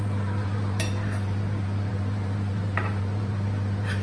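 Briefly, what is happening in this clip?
A steady low hum throughout, with a few faint knocks of a wooden spoon against the frying pan as spaghetti is tossed in its sauce.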